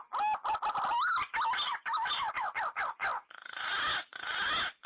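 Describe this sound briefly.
Green pigeon (punai) calling: a long rising whistle.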